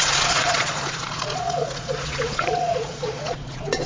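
Raw-potato papad frying in hot refined oil in an aluminium karai: a loud sizzle that drops to a quieter, steady sizzle about a second in.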